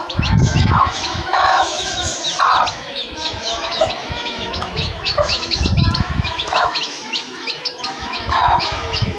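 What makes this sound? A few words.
chicken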